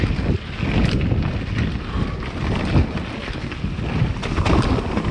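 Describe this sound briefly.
Mountain bike descending a dirt forest trail: wind buffeting the microphone over a steady rumble of tyres on dirt, with frequent knocks and rattles as the bike hits roots and bumps.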